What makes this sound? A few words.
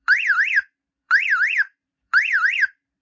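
car alarm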